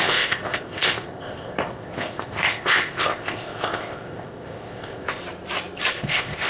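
Knife slicing and scraping silver skin off a slab of beef short ribs, with the plastic sheet under the meat crinkling: short, irregular scratchy strokes in two bouts, the second starting about five seconds in.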